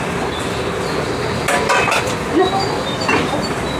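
Cutlery clinking against a plate during a meal: about five short clinks, three in a quick run around the middle and two more spaced out after.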